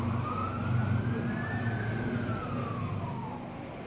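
An emergency vehicle siren makes one slow wail, rising to its peak about two seconds in and falling away near the end. Under it runs a steady low engine rumble.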